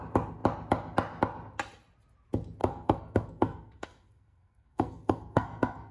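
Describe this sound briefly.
Steel cleaver mincing raw pork on a wooden chopping board.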